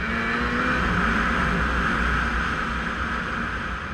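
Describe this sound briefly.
Snowmobile engine running under way.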